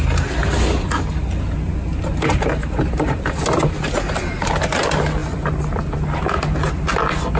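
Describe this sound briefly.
Handling noises of a wire being fed behind the plastic door-jamb trim of a van: repeated scrapes, clicks and taps as the cable and panels are worked by hand, over a steady low hum.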